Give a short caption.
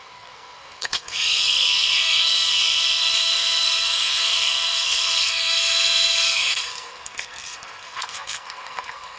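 Handheld electric heat gun running, a steady fan hiss with a thin whine, as it shrinks heat-shrink tubing over soldered bullet connectors.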